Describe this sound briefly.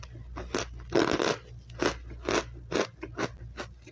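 Close-miked crunching and chewing of powdery refrozen matcha ice.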